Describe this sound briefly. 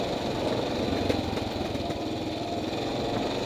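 Motorcycle engine running as the bike rides down a rough dirt trail, its pitch rising and falling with the throttle, heard through a helmet-mounted camera.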